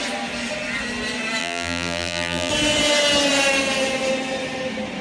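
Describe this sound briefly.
Several 100cc two-stroke racing kart engines lapping the circuit, their notes rising and falling as they accelerate, lift off and pass, often overlapping.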